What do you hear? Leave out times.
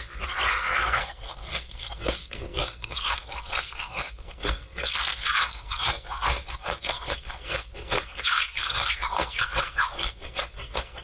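Close-miked crunching and chewing of mouthfuls of purple shaved ice: a rapid, unbroken run of crisp crunches, with a few louder bites along the way.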